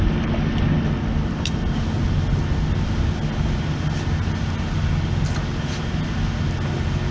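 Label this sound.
engine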